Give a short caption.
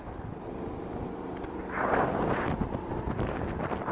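Go-kart driving at speed.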